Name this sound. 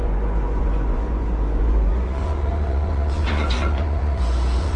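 crane truck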